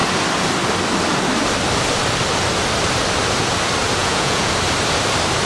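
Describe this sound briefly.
Waterfall and stream water rushing steadily, a dense, even wash of noise that holds the same level throughout.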